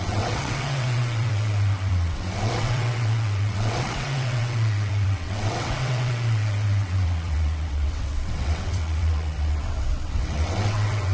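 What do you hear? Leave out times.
Mercedes W212 E-Class four-cylinder engine with a Fox aftermarket exhaust, revved repeatedly on a stationary car.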